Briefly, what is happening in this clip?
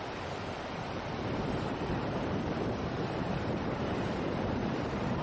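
Seafront ambience.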